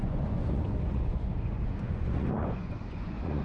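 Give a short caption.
Wind buffeting the microphone: a steady, choppy low rumble with no clear pitch.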